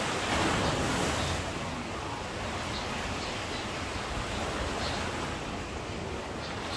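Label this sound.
ocean waves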